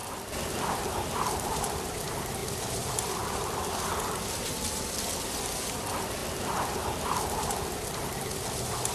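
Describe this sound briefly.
Tree leaves rustling in the wind.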